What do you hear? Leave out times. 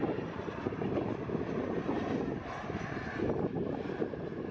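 Delta CRJ-900 regional jet's two rear-mounted turbofan engines on landing approach.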